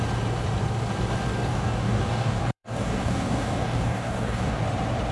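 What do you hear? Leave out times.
New Holland 8070 combine harvester running steadily while cutting and threshing rice: an even, continuous engine drone with machinery noise over it.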